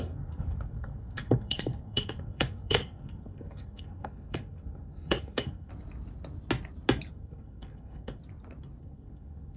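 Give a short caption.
Small metal spoon clinking and scraping against a ceramic ramekin while yogurt is eaten, with chewing.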